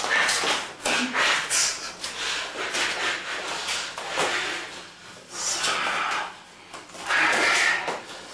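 Two wrestlers grappling on a gym mat: shoes shuffling and scuffing, with irregular thumps and slaps of bodies and hands in a small room.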